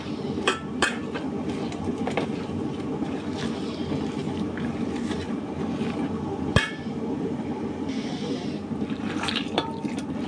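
A hand squeezing and mashing lightly boiled flat beans, sliced shallots, green chillies and coriander in a stainless steel bowl for a bharta: wet squelching with a few sharp clicks against the bowl, the loudest about six and a half seconds in, over a steady low background hiss.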